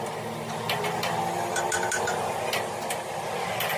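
Irregular metallic clicks and clinks as the lathe's tool post is worked by its clamping handle, about eight in all, over a steady low hum.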